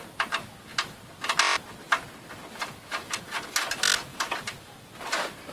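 Irregular small metallic clicks and ticks of a motherboard standoff being handled and screwed in by hand into a steel PC case's motherboard tray, with a brief rattle about one and a half seconds in.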